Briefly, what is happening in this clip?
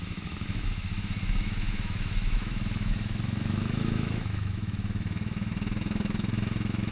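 Royal Enfield 350 single-cylinder motorcycle engine running under way, heard from the bike itself.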